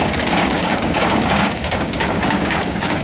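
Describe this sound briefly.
Antraquip AQ3XL hydraulic rotary drum cutter grinding rock: a dense, continuous crackle of its steel picks chewing stone, over the steady drone of the carrier excavator's diesel engine and hydraulics.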